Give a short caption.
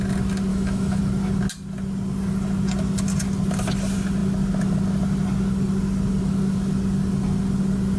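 Nikon F4S film SLR's shutter and built-in motor drive firing in long continuous bursts, a steady mechanical run that stops and restarts a few times, with some sharper clicks of the camera's buttons.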